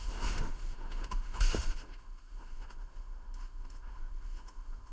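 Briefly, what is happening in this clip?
Handling noise inside an ice-fishing shelter: rustles, light scrapes and clicks as two ice rods are held and jigged, over a faint steady hum and whine.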